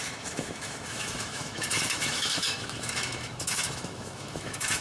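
Bicycles being wheeled along, giving light metallic clinks and rattles in a few short clusters.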